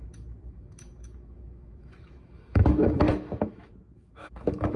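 Handling noise: a few faint clicks, then a cluster of knocks and thuds about two and a half seconds in, and a few more clicks near the end.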